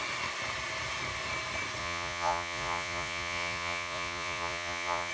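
Electric hand mixer starting abruptly about a third of half a second in and running steadily with a high whine as its beaters churn crumbly cookie dough in a glass bowl. Brief clattering knocks come about halfway through and again near the end.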